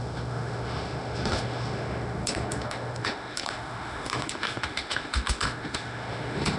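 A run of irregular light clicks and taps, about a dozen spread over a few seconds, with a faint steady low hum underneath.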